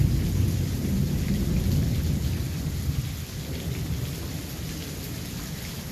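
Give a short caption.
Thunderstorm: steady rain hiss with two rolls of thunder.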